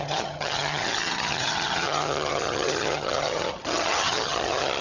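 Dirt bike engine revving hard under load on a steep climb, its pitch swinging rapidly up and down as the throttle is worked.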